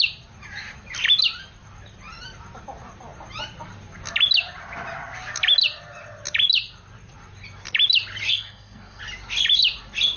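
Caged prenjak klawu songbird calling loudly in short, sharp, high phrases about a second apart, coming faster near the end.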